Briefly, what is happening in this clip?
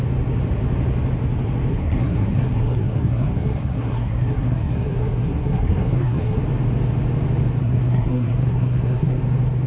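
Semi-truck driving on the highway, heard from inside the cab: a steady deep engine drone with tyre and road noise.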